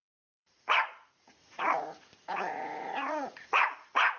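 A dog barking: a sharp bark about a second in, a second bark, a longer drawn-out call that drops in pitch at its end, then two sharp barks near the end.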